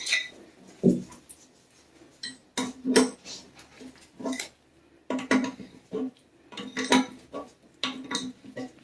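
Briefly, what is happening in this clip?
Irregular metal clinks and taps from fittings and tools handled under a toilet tank while the water supply line is disconnected.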